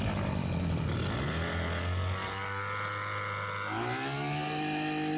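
Maruyama BIGM SV20 20cc two-stroke brush cutter engine catching on the recoil-start pull and running at raised throttle. About three and a half seconds in its speed rises and holds higher.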